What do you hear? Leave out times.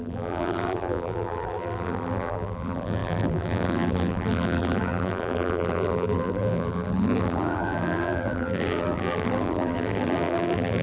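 Vehicle engines revving again and again in short rises and falls, several overlapping, with a couple of higher rising glides.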